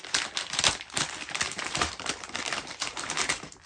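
Plastic candy packaging rustling and crinkling as it is rummaged through and picked up: a quick, uneven run of crackles that dies down near the end.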